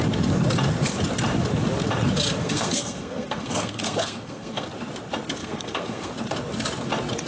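Old John Deere two-cylinder tractor engine running steadily while belted to a stationary hay press: a low rumble with frequent sharp knocks. The rumble gets quieter about two and a half seconds in, and the sound cuts off suddenly near the end.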